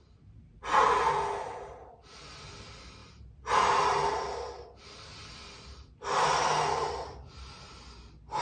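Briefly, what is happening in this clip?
A person breathing hard from exertion.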